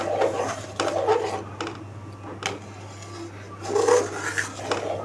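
Steel spoon stirring milk in an aluminium kadhai, scraping and clicking against the pan a couple of times, over a steady low hum. Faint speech-like voices come and go in the background.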